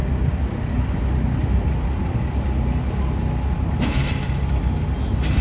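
Heavy-haul semi truck's diesel engine running with a steady low rumble as it pulls the beam trailer slowly through a turn. From about three and a half seconds in, hissing bursts of released air from the rig's air brakes.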